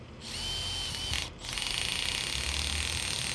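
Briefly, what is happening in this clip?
Power drill running in bursts, driving screws.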